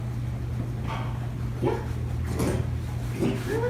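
Chimpanzee vocalizing softly, with a short rising-and-falling whimpering call near the end, over a steady low hum.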